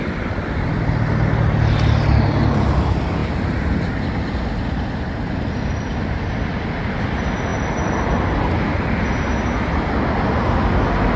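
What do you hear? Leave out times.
Class 47 diesel locomotive's engine running with a low, deep drone over a steady rumble.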